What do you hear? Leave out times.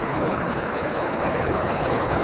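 Floodwater torrent rushing and churning down a street-side channel in a heavy rainstorm, a steady rushing noise of turbulent water.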